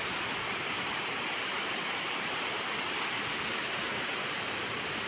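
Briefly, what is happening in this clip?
Waterfall plunging into a rocky gorge pool: a steady, loud rush of falling water.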